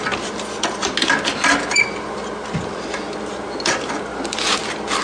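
Scattered light clicks and metallic taps of Honda 70 engine parts being handled and worked loose by hand during a top-end teardown, over a faint steady hum.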